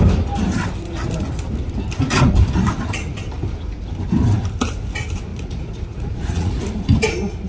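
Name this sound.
construction work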